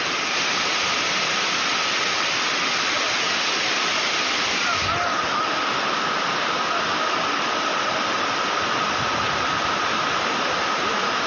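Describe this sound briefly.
Courtallam Main Falls: water pouring down a rock face and splashing onto the rocks below, a steady, unbroken rushing.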